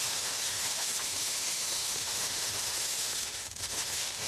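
Plastic bags crinkling and crackling continuously as wrapped food is handled and unwrapped.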